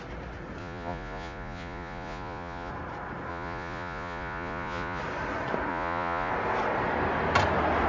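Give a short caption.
Paper towel rubbing along the steel blade of a Disston keyhole saw, a steady rubbing that grows louder.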